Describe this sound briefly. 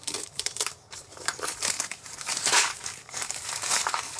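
Plastic poly mailer and bubble wrap crinkling and crackling as a package is cut and pulled open.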